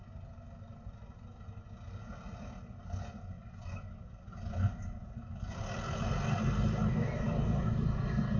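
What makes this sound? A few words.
vehicle engines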